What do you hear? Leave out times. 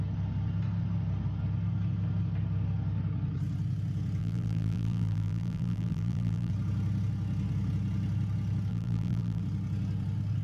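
Turbocharged Toyota 1JZ straight-six idling steadily, soon after its first start in over a month.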